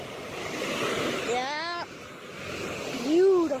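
Small surf breaking and washing up the sand, with wind on the microphone. A person's voice cuts in twice, briefly; the second time is the loudest moment.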